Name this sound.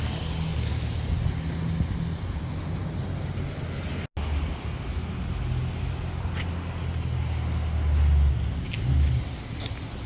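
traffic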